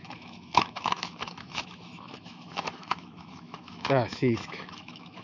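Plastic blister packaging of a carded diecast toy car being opened by hand: scattered crackles and sharp clicks, the loudest about half a second in. A short voiced sound comes near the end.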